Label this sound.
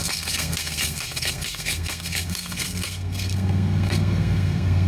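air rifle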